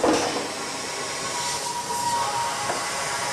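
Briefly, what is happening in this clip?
Plasma torch cutting through steel tube: a loud, steady hiss that breaks off briefly a few times as the cut goes on.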